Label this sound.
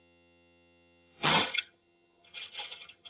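salt gun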